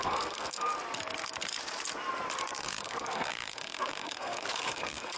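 Concrete block pavers being set back into a sand bed: blocks scraping over sand and clacking against each other, then a rubber mallet knocking them level.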